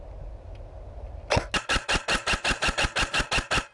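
An airsoft electric rifle firing a long burst of rapid shots, about eight a second, starting about one and a half seconds in and stopping just before the end.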